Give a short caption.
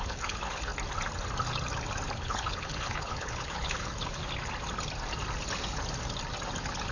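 Water trickling steadily across the flat surface of a Miller gold-recovery table, with light splashing as a paintbrush is worked through the thin film of water.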